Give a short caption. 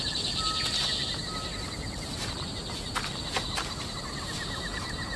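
Night ambience of insects chirping in rapid trills, one train after another, over a steady background hiss, with a few faint clicks.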